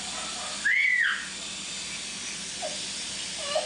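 Water spraying from a garden hose nozzle onto a patio, a steady hiss, with a toddler's short high squeal about a second in that rises and falls in pitch.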